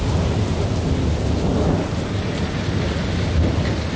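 Thunder rumbling over steady rain; the rumble swells partway through, and a short low thump near the end is the loudest moment.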